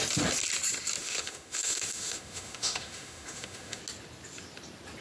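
Light clicking and rustling of a paper receipt being handled, loudest in the first half-second, then a few scattered clicks.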